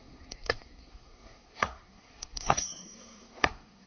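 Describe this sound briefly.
A blade chopping at a wooden branch.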